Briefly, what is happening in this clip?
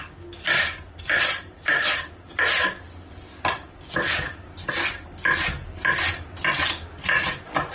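Kitchen knife cutting bell peppers on a cutting board.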